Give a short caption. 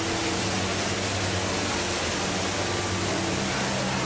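The HSBC Rain Vortex indoor waterfall: a steady rush of water falling from the roof opening and crashing into the pool below.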